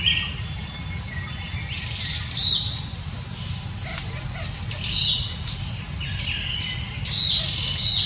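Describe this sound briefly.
Birds chirping in the trees: many short chirps in quick succession, over a steady low rumble and a faint steady high whine.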